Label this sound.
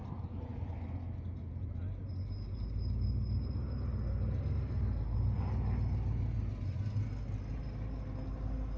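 car engine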